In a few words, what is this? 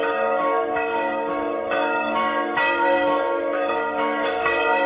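church bell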